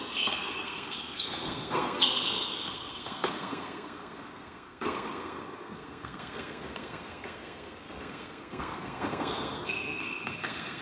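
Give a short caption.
Tennis rally on an indoor hard court: racket strokes and ball bounces ring out one after another, each echoing in the hall, with short high squeaks of sneakers on the court.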